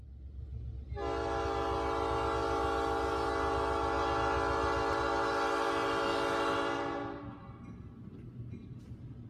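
Diesel locomotive's multi-chime air horn sounding one long blast of about six seconds, several notes held together as a chord, over a low engine rumble that carries on after the horn stops.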